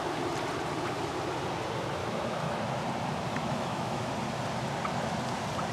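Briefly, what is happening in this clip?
Steady rush of water, even and unbroken, from the river and rain.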